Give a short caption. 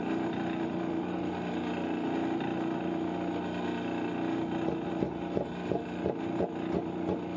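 Metal lathe running with a 16-inch wooden disc spinning in its chuck, a steady machine hum.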